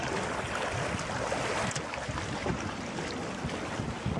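Kayak paddles dipping and splashing in lake water, under a steady rush of wind on the microphone.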